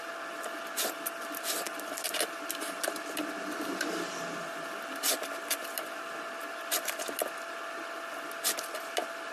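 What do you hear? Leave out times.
Irregular small clicks and taps of leather-working hand tools and leather being handled on a workbench.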